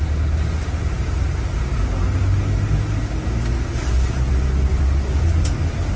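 Low, steady rumble of a vehicle engine, with a faint engine note that rises through the middle as it speeds up.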